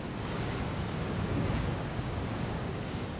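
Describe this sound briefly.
Sea surf washing below, with wind buffeting the microphone.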